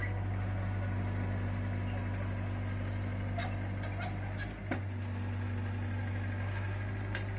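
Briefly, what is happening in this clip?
Mini excavator's diesel engine running under load as the machine digs and spreads soil.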